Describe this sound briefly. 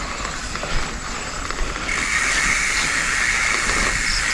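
Mountain bike rolling over a grassy dirt singletrack: tyres brushing through grass, irregular knocks and rattles from the bike over bumps, and wind rumbling on the handlebar camera's microphone.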